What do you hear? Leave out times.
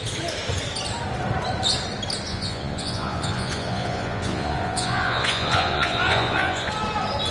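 Live basketball game sound in a large echoing hall: a ball bouncing on a hardwood court and voices of players and spectators.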